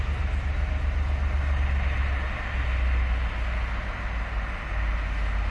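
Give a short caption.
Taiwan Railway diesel-electric locomotive running as the train moves slowly through the yard.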